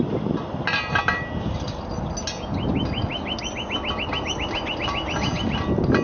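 Small metal bolts and nuts clinking as they are handled and fitted to the post hole digger's steel frame. In the middle a bird trills, a rapid even run of short chirps lasting about three seconds.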